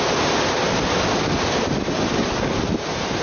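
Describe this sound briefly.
Category 1 hurricane winds rushing and buffeting the microphone in long gusts, surging loud and easing off several times.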